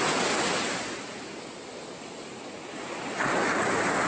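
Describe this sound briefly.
Surf washing onto a sandy beach, one wave swelling and fading.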